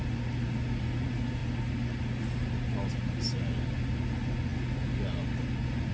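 Steady low hum of engine and road noise heard from inside a moving car's cabin.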